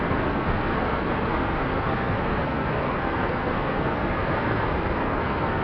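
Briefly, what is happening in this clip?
Radio-controlled Cessna 188 scale model in flight, heard from its onboard camera.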